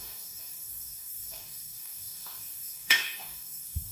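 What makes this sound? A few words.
frying pan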